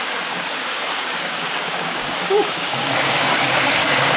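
River water rushing over rocks in a narrow rock gorge, a steady rush that gets louder and brighter about two and a half seconds in.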